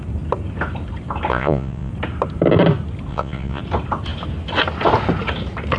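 Water lapping and sloshing against a kayak, with small knocks and handling sounds and one louder burst about two and a half seconds in.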